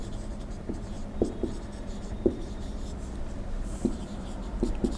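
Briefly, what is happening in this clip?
Whiteboard marker writing on a whiteboard: faint scratching strokes with irregular short taps as figures and letters are written.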